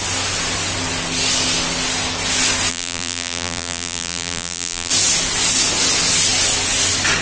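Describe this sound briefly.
A cloth duster wiping chalk off a chalkboard in repeated sweeping strokes: a soft rubbing hiss that swells and fades with each stroke.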